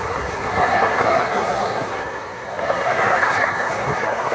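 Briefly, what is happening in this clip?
Dual-carriageway traffic passing close by: tyre roar and engines of cars, vans and heavy military trucks, swelling and easing as each vehicle goes by.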